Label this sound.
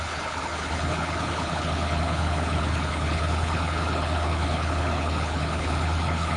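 truck engine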